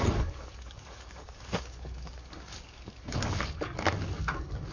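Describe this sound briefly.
Mountain bike on a wooden plank skinny.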